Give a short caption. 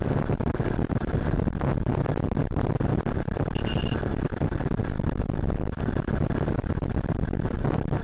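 Wind rushing over the microphone of a camera mounted on a moving motorcycle, with the motorcycle's engine running underneath, as the bike cruises along the road.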